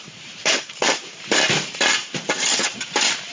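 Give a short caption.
Snow shovels scraping and crunching through packed snow and ice on paving, in many irregular strokes.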